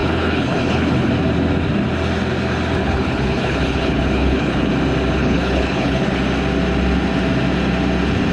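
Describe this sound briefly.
Kato mobile crane's diesel engine running steadily during a lift, its low note stepping up and down now and then as the crane works.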